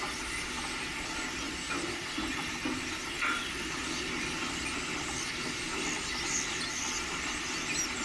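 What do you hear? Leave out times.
A huge flock of common starlings chattering and squeaking all at once in a dense, continuous din.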